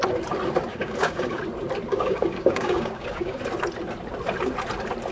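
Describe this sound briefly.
Small waves of lake water lapping and splashing against a wooden boat pier, an irregular, continuous trickle of little slaps and gurgles.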